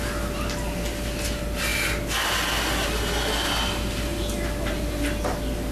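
A person's breath: a short intake about one and a half seconds in, then a louder, longer breath out lasting about a second and a half, like a heavy sigh. A steady hum runs underneath.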